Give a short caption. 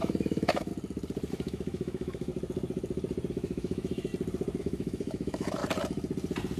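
A small engine idling steadily with a fast, even pulse.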